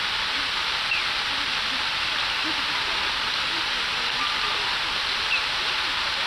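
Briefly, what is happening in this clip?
Steady hiss of street ambience.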